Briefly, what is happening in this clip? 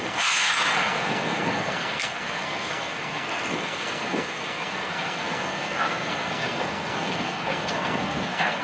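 Diesel freight train with a Citirail CREX locomotive rolling past close by: a steady rumble of engines and wheels on the rails.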